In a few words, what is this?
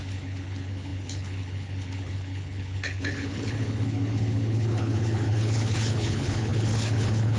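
water pouring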